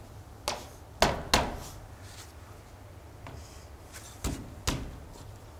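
A hammer tapping a folded corner of metal valley flashing to flatten it: six sharp, uneven knocks on sheet metal, three in the first two seconds and three more in the second half.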